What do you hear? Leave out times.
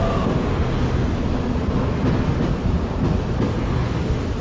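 Waratah double-deck electric train moving through the station.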